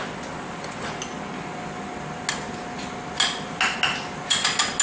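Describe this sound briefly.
Metal tools and parts clicking and clinking as the pull-start cover is worked back onto a small outboard motor.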